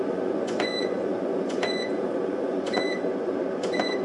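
Front-panel buttons of a Voltacon off-grid solar inverter pressed four times, about once a second, each press a click followed by a short high key beep as the display steps to its next page. A steady low hum runs underneath.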